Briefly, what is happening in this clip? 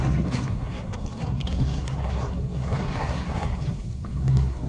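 Water splashing and rushing along the hull of a sailing canoe under way through choppy waves.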